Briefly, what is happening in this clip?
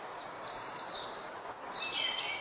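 Nature ambience of birds chirping, many short high calls and a few longer high buzzing calls over a steady background hiss.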